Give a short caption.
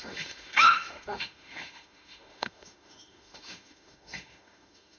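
Pug barking.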